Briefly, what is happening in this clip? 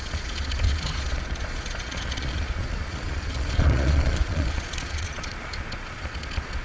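Wind rumbling on the microphone during a rope descent, with rustling from the rope and harness.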